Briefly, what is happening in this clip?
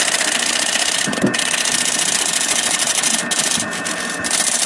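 Metal flour sifter being worked by hand over a stainless steel bowl, sifting cocoa powder and flour.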